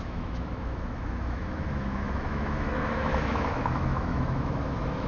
Traffic on Avenida Las Torres after two years of recording during COVID-19 in phase 2 in León, Guanajuato. Mexico. Outside the Suzuki car dealership.
I made this recording on june 9th, 2022, at 5:48 p.m.
I used a Tascam DR-05X with its built-in microphones and a Tascam WS-11 windshield.
Original Recording:
Type: Stereo
Esta grabación la hice el 9 de abril 2022 a las 17:48 horas.